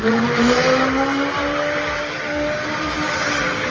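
BMW E36 coupe doing a burnout, its engine held at high revs with a slight rise and fall in pitch, over the steady hiss of the spinning rear tyres.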